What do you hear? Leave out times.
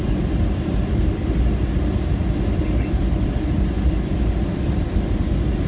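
Cabin noise of a Boeing 757-200 rolling along the runway just after landing.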